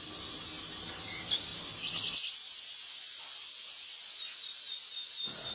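Dense, steady, high-pitched chorus of insects in forest. A faint low rumble underneath drops out about two seconds in and comes back near the end.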